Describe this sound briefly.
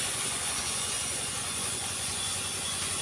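Sawmill running while a log is fed through the saw: a steady machine drone under a high hiss from the blade cutting wood.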